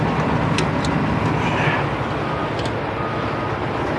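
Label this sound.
truck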